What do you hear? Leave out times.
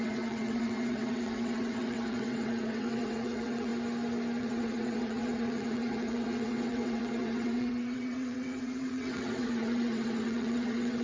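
Power drill spinning a rotary dryer-vent cleaning brush through the duct.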